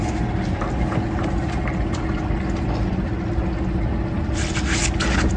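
Small outboard motor idling steadily, with a few light knocks near the end.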